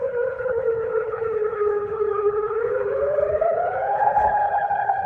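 Tsunami warning siren sounding in a test, very loud: one wailing tone that slowly falls, rises again about two and a half seconds in, then begins to fall once more.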